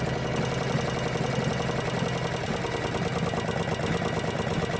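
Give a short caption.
1965 Harley-Davidson Panhead 74 cubic inch V-twin running at idle just after its rebuild, with a steady fast ticking from the valve train. The owner puts the ticking down to one hydraulic lifter making a lot of noise.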